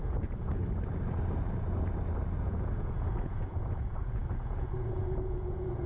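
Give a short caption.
Massey Ferguson 8130's straight-piped Perkins 1006.6 turbo diesel six-cylinder pulling the tractor along the road, loud and steady.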